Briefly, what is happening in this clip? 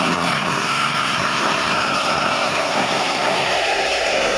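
Paramotor engine and propeller running at high power during the takeoff run and climb.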